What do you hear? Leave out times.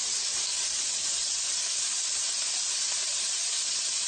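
Sea scallops searing in hot olive oil and ghee in a cast-iron skillet: a steady sizzle.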